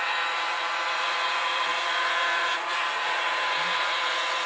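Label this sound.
mini blower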